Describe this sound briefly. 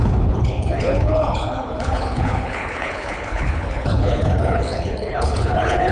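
Live basketball game sounds in a gymnasium: a basketball bouncing on the hardwood floor, with players calling and shouting on court.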